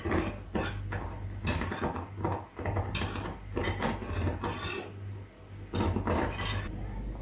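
Metal wire whisk stirring thick peach purée in a saucepan, its wires scraping and tapping against the pan at irregular intervals.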